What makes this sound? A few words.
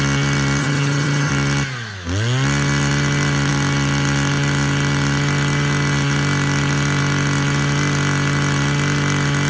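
brush cutter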